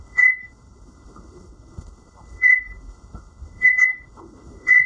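Sharp ES-PU11B washing machine's touch panel beeping as its buttons are pressed: five short, high, single-pitch beeps, irregularly spaced, two of them in quick succession.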